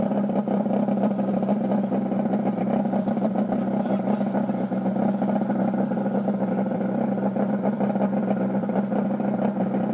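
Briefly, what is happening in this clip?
Hovercraft engine and lift fan running.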